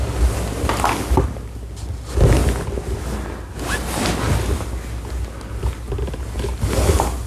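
Irregular rustling and handling noise of a person moving about a room, with a sharp knock nearly one and a half seconds in.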